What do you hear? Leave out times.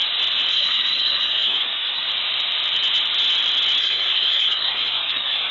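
Angle grinder with a thin cut-off wheel running steadily against metal, grinding old metal off a chair pedestal's shaft mount down to a clean surface for welding.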